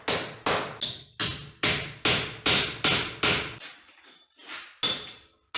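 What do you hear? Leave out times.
Hammer striking a chisel held in vice grips to drive the upper kingpin out of a Case IH MX170 tractor's front-axle steering knuckle.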